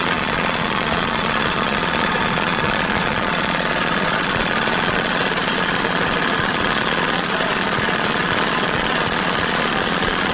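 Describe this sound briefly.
An engine running steadily and evenly, with no change in pace.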